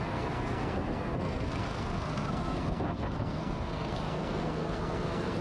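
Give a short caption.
Go-kart engine running hard.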